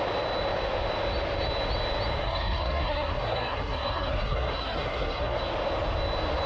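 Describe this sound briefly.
Boeing 767 jet engines idling after pushback: a steady high whine over a broad rushing hum and low rumble.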